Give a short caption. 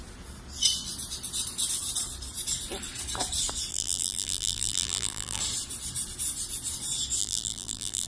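Knife blade scraping across ceramic floor tiles in quick short strokes, a dry high scratching as specks are scraped off the tile surface.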